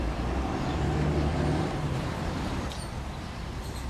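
A passing motor vehicle on the road: a low engine rumble with a steady hum, strongest for the first two and a half seconds, then easing into general traffic noise.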